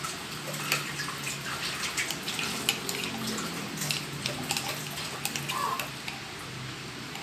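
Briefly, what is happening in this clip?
A metal spoon scraping and tapping against a ceramic mug, with soft wet drips, as thick whipped coffee foam is spooned out onto milk in a glass.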